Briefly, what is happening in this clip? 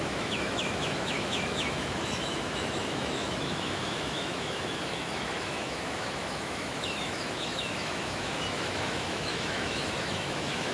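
Night outdoor ambience.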